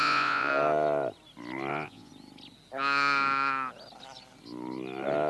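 Saiga antelope calling: a series of about four loud, drawn-out calls, each up to a second long, repeated every second or two.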